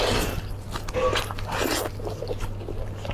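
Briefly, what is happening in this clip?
Close-up eating sounds of a person biting into and chewing braised lamb on the bone, in irregular bursts, with a steady low hum underneath.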